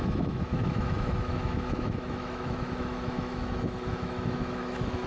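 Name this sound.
wind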